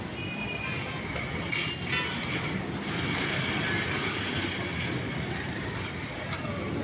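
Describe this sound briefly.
Loud, steady street traffic noise from motor vehicles.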